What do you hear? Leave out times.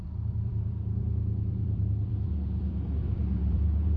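V8 engine of a 1968 Chevrolet K10 pickup running.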